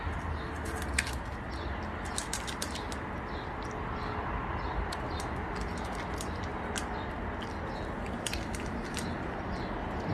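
A cat eating dry kibble from a stainless steel bowl: a run of irregular sharp crunches and clicks as it chews and picks up the pieces.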